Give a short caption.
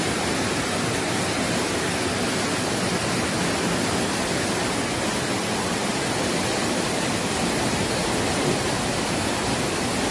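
Floodwater rushing down a street in a torrent: a steady, even rush of water.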